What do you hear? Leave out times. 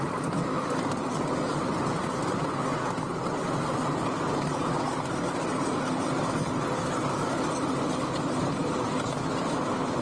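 Steady running of miniature-railway carriages behind a 10¼-inch-gauge steam locomotive modelled on rebuilt Merchant Navy 4-6-2 No. 35004 'Cunard White Star', wheels rolling over the track.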